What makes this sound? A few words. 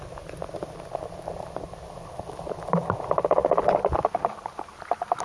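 water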